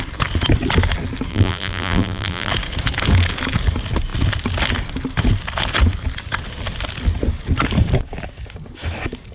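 Air-filled tires of Powerslide Kaze Tundra SUV off-road inline skates rolling over a gravel road: a dense crackle of grit under the wheels over a low rumble. It drops away sharply a little before the end.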